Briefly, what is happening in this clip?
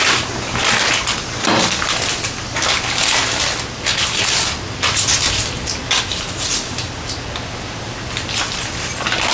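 Crumpled newspaper crinkling and crackling as it is pressed onto wet spray paint and peeled off.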